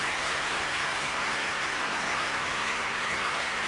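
Audience applauding at the end of a poem's recitation: loud, steady, dense clapping.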